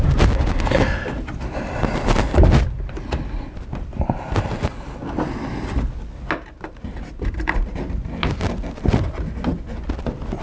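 Rubber window seal giving as the glass of a 1988 Ford Bronco hard top's side window is pushed out by hand, with rubbing and scraping of rubber against glass and a few sharp knocks as the pane shifts in its frame.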